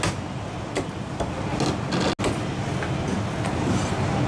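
Cleaver chopping a soy sauce chicken on a thick wooden chopping block: a few sharp, widely spaced knocks over a steady low background rumble.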